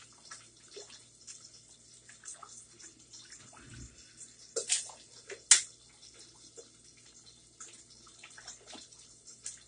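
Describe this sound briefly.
Water running from a kitchen tap into a sink, with small clinks of dishes being handled.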